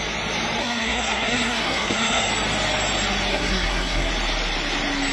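Light truck's engine running as it comes up round a bend toward the camera, under a steady rushing noise; the low rumble swells about halfway through as it draws near.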